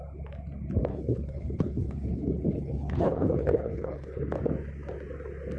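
Fire engine's diesel engine idling with a steady low hum, with irregular knocks and rustling from the phone being handled close to the microphone, heaviest about a second in and again around three to four seconds in.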